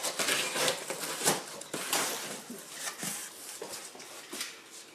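Box cutter slicing along the packing-tape seam of a cardboard box, followed by the cardboard flaps scraping and rustling as they are pulled open. The sound is a run of irregular scrapes with a few sharp clicks.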